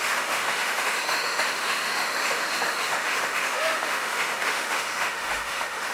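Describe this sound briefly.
Audience applauding steadily.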